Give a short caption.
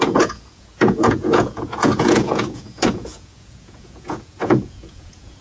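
Hard plastic clicks, knocks and rattles from a Holley Sniper handheld unit being handled in its 3D-printed dash mount.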